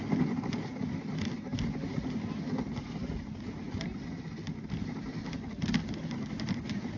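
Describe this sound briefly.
A dog sled running over a packed snow trail: a steady rushing rumble from the runners.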